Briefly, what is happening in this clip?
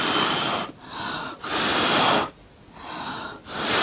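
Breath blown through a clear plastic straw onto wet acrylic paint in five puffs, the first the longest, with short pauses between: blowing the poured paint out into a bloom.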